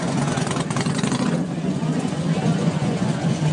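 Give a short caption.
Large touring motorcycle engine idling steadily, a continuous low pulsing rumble, with a crowd talking.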